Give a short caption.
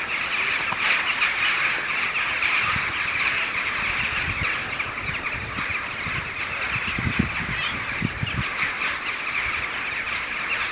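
A huge winter flock of rooks gathering to roost at dusk, thousands of birds cawing at once into a continuous dense din.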